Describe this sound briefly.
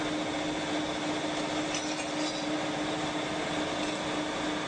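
Electric copper wire stripping machine running with a steady motor hum as a cable is pulled through and its sheath slit.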